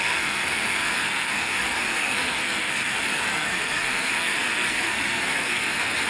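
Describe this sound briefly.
Underground cave stream rushing over waterfalls and cascades: a steady, loud rush of white water with no break.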